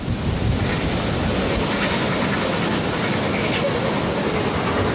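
Steady hiss of steam escaping from narrow-gauge steam locomotives, starting suddenly at the beginning and holding even throughout.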